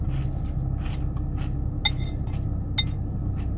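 A metal spoon clinks sharply twice against a cereal bowl, about two and three seconds in, between faint crunches of cereal being chewed, over a low steady hum.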